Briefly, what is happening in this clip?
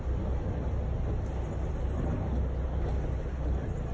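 Sailboat's engine running slowly with a steady low rumble, mixed with wind buffeting the microphone.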